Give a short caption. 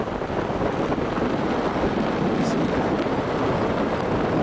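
Wind blowing hard across the microphone: a loud, steady rush.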